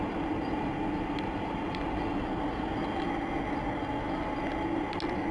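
Steady running noise of a moving vehicle. In the last second and a half a run of sharp clicks comes in, about two a second.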